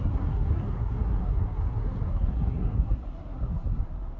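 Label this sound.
motorcycle engine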